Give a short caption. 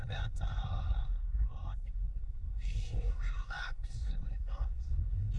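Car engine and road noise heard from inside the cabin while driving: a constant low rumble.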